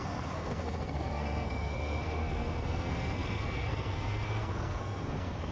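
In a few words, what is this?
kart engine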